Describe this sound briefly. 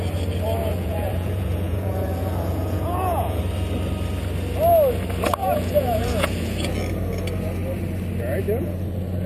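ATV engine running steadily at racing speed, picked up by the rider's helmet camera.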